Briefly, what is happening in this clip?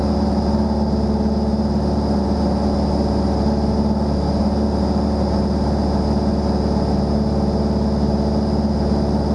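Single-engine propeller airplane's engine and propeller droning steadily in level flight, heard from inside the cockpit. The pitch and loudness hold constant.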